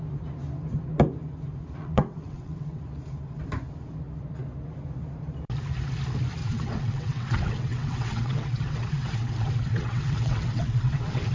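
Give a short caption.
Kitchen knife chopping eel backbones on a wooden cutting board: about a dozen sharp, irregular strikes.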